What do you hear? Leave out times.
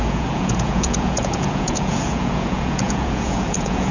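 Computer keyboard typing: irregular key clicks, some in quick runs, as a word is typed. A steady low hum sits underneath.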